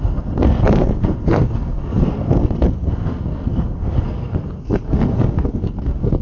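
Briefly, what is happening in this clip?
Wind buffeting the microphone in a loud, steady rumble, with irregular footsteps knocking on a concrete paver path as the walker goes downhill.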